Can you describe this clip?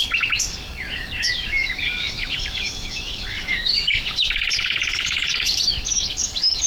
Soundscapes > Nature
AMBIANCE oiseaux - birds soundscape
AMBIANCE d'oiseaux bavards - many birds quiet in countryside, Zoom H4 XY
bird, pitched